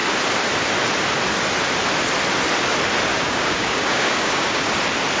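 Flash flood of muddy water and debris rushing down a wide creek channel, a loud, steady, unbroken rush of churning water.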